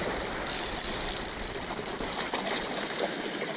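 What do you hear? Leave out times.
Steady rush of fast-flowing river water below a dam.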